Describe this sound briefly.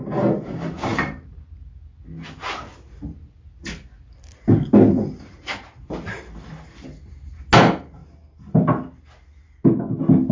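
Irregular wooden knocks and clunks on a workbench: a steel holdfast is struck down into the bench to clamp a board, and wooden blocks and tools are set down on the bench.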